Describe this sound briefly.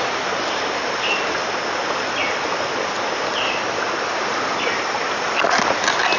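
Steady rush of a small forest stream, with short high chirps scattered throughout.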